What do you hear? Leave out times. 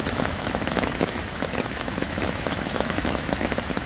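Heavy rain drumming steadily on a nylon hammock tarp overhead.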